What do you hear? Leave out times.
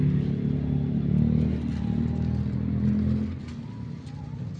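A motor vehicle engine running steadily with a low, even hum.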